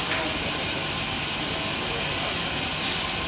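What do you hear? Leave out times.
A steady hiss of running process equipment, with a few light knocks and clicks of a plastic sample bottle and funnel being handled.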